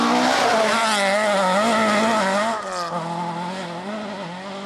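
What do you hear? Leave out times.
Ford Escort rally cars' four-cylinder engines at full throttle on gravel, revs rising and falling through gear changes.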